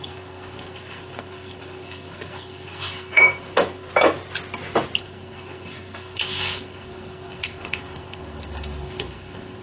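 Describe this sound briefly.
Hands rubbing and turning raw salmon fillets in a glass baking dish: wet, squishy handling with scattered short taps and plops of fish against the glass.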